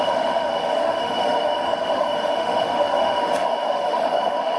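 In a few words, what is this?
electric motor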